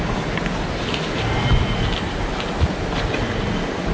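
Steady low rumble of wind on the microphone, with faint ticks and two soft thumps, one about one and a half seconds in and one near three seconds, from running-shoe laces being pulled and tied and a foot shifting on wooden decking.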